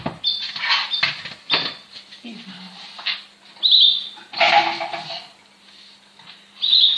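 A small bird chirping in short bursts of quick, high, falling notes, twice repeated as a little run of three, mixed with clicks and rustles of things being handled on the table. A steady low hum runs underneath.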